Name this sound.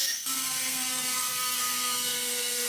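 rotary tool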